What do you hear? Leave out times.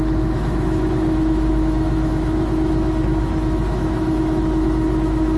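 A boat's engine running steadily while under way, a loud even drone with a strong low hum that does not change.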